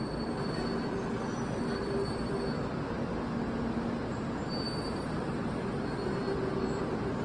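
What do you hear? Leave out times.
Taiwan High Speed Rail 700T high-speed train pulling into the station and slowing to a stop: a steady rolling rumble of wheels and running gear, with faint high squeals coming and going.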